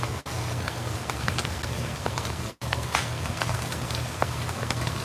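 Steady rain falling, an even hiss dotted with many sharp individual drop ticks, over a low steady hum. The sound drops out for an instant twice.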